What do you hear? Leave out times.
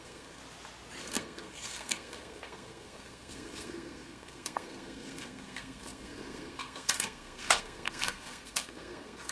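Hand carving knife cutting into a small block of wood: crisp, irregular snicks as the blade slices off chips, with softer paring strokes between them.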